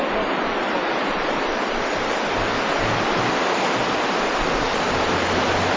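The Ribnica river rushing over rocks in shallow rapids: a steady, even rush of water.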